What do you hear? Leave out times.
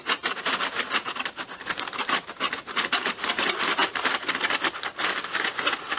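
Cardboard mutoscope being hand-cranked: its stack of picture cards flicks one after another past the stop, making a fast, continuous clatter of small card clicks. The clicking comes in spells with several short breaks where the cranking pauses.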